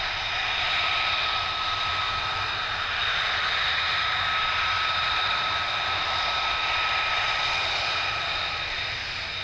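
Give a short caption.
F-35A fighter's Pratt & Whitney F135 turbofan at taxi power.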